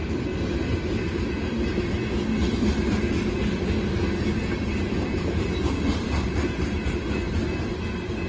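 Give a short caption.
Loaded freight cars of a rock train rolling steadily past, their steel wheels running on the rails in a continuous, even rumble.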